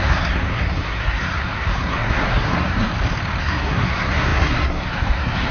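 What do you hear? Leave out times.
Vintage Fordson tractor engines running steadily as the tractors pull trailing ploughs through stubble, a continuous engine drone over a low rumble.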